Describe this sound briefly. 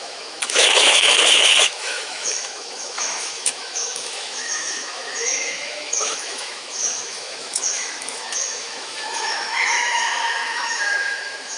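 Forest sounds.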